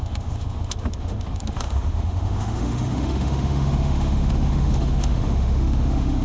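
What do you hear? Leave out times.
Light aircraft's piston engine, the one that burst a cylinder in flight, running.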